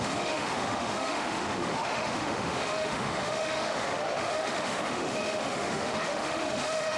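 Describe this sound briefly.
Norfolk Southern double-stack intermodal freight train's well cars rolling past at speed: a loud, steady rumble and rattle of steel wheels on rail, with a steady ringing wheel squeal running through it.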